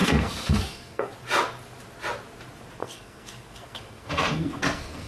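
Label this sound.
clatter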